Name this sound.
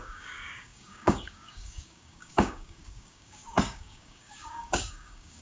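tree chopping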